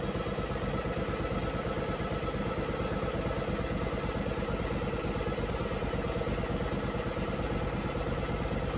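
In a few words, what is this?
outboard engine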